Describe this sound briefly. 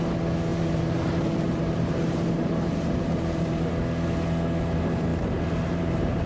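Speedboat engine running with a steady hum under the rush of wind and water.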